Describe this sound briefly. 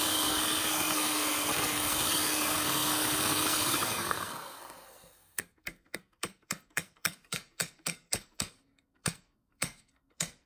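Electric hand mixer whipping shea butter cream in a stainless steel bowl.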